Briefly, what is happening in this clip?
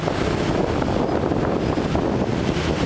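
Motorcycle taxi's engine running while riding in traffic, with wind and road noise rushing over the microphone.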